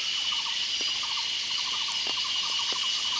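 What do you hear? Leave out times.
Evening insect chorus: a steady high shrilling.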